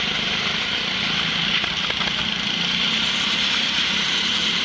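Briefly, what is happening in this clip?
Go-kart engines running steadily at racing speed, heard from a camera mounted on a kart among other karts.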